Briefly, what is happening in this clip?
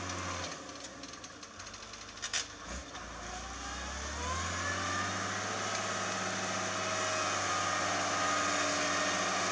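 Agrifull 100DT tractor's diesel engine working under load as it pulls a five-shank subsoiler through the soil, with a loud, steady exhaust note.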